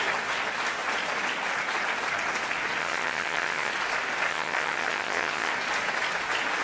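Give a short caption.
Audience applause.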